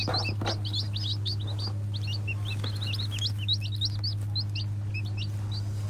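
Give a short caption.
A brood of day-old chicks peeping.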